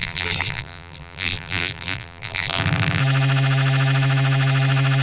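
Quick back-and-forth strokes of a hand saw cutting into a tree's wood, stopping under half a second in. About two and a half seconds in, a loud, steady droning tone starts and slides down in pitch as it cuts off near the end.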